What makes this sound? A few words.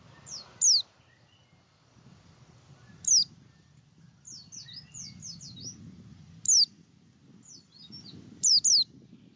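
white-eye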